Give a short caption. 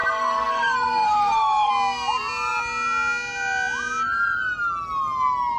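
Several police car sirens wailing at once, their pitches sweeping up and down over one another along with a steady tone.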